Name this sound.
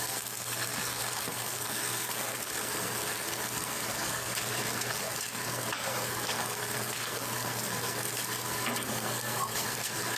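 frying pancake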